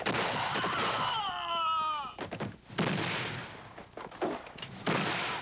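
Three gunshots from long guns, about two to three seconds apart, each with a long echoing tail. Between the first two, a cry falls in pitch.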